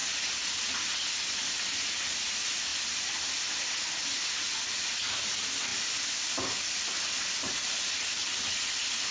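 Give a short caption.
Chicken frying in oil in an electric skillet: a steady sizzle with a few faint pops.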